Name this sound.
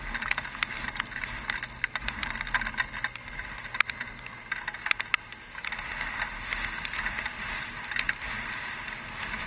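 wind and rain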